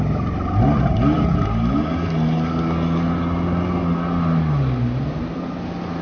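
Jet ski engine revving in a few quick bursts, then running at a steady pitch that dips and climbs back twice.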